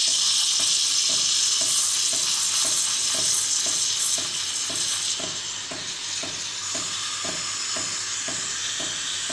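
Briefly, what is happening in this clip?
Steam wand of a Ferratti Ferro FCM 3012 espresso machine steaming milk in a stainless pitcher.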